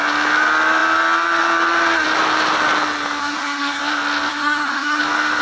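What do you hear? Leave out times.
Yamaha R6 sport bike's inline-four engine running at speed on track.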